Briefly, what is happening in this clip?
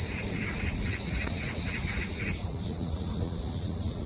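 Chorus of crickets trilling steadily, high-pitched.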